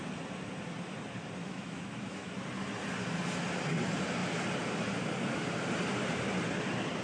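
Car driving slowly, heard from inside the cabin: steady engine and tyre noise with a low hum, growing louder about two and a half seconds in, with one brief knock about three and a half seconds in.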